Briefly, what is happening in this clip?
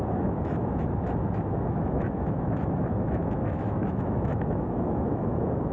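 Steady rush of wind and road noise from a 2022 Subaru WRX driving at road speed, picked up by a camera on a pole mount on the car, with faint light ticks now and then.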